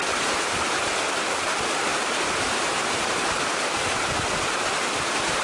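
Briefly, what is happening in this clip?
Twin waterfall, two streams plunging down a rock wall into one plunge pool: a steady, unbroken rush of falling water.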